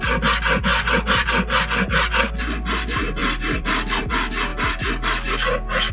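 Flat hand file rasping back and forth across the edge of a silver ring in quick, regular strokes, starting just under half a second in.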